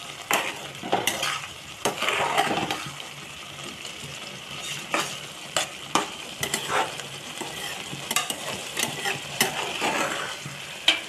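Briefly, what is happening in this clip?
Metal spatula stirring and scraping vermicelli upma in a steel pan, with frequent irregular clinks against the pan over a steady sizzle from the cooking dish.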